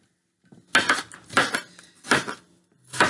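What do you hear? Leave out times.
Kitchen knife chopping watermelon on a baking tray: a series of uneven, sharp knocks and clinks as the blade cuts through the fruit and hits the tray.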